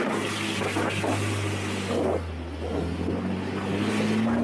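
Off-road vehicle's engine running steadily while driving over a rough dirt track, with several knocks and rattles from the bumps and wind on the microphone. Near the end the engine pitch rises as it accelerates.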